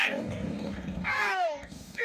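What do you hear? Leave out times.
Men shouting and hollering in about six loud, rising-and-falling yells, over the low steady hum of an idling motorcycle engine.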